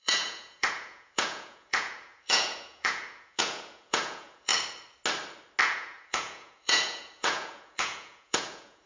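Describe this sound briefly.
Steady ticking.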